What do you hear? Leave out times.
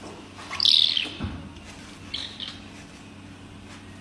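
Caracal kitten giving high, bird-like chirping calls.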